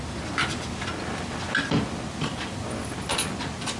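Small clicks and taps of a hand tool working on a wooden model-boat hull, about half a dozen spaced irregularly, the loudest a close pair about two seconds in.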